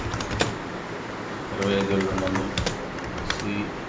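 Computer keyboard typing: quick key clicks in a short burst at the start, then a longer run from just before two seconds in to past three and a half seconds, all fairly faint. A faint voice murmurs during the second run.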